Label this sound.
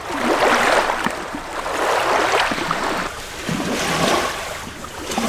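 lake waves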